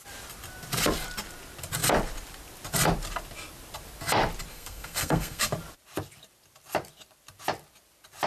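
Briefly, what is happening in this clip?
Kitchen knife chopping a peeled potato on a wooden cutting board.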